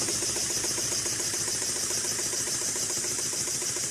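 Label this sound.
sewing machine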